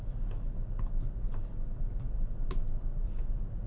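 Computer keyboard keys clicking in an irregular scatter of single keystrokes, over a low steady hum.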